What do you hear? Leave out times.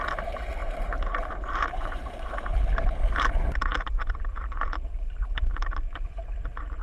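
Muffled underwater sound picked up by a camera held below the surface while snorkelling: a low rumble of moving water with scattered clicks and crackles.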